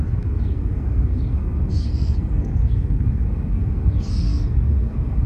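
Steady low rumble of outdoor trackside ambience. Over it, a short, high, raspy call repeats about every two and a half seconds.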